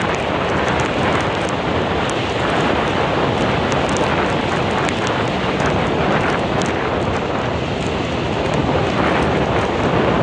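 Strong storm wind buffeting the microphone, with heavy surf breaking on a sandy beach under it. The sound is loud and steady throughout.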